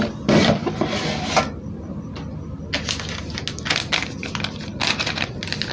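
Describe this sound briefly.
Plastic packaging film rustling and crinkling in irregular bursts as it is handled.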